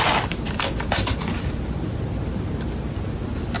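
Paper rustling and a few small clicks at the start as a sticker is handled and pressed onto a planner page.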